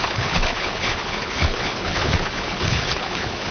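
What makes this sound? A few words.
knife carving wood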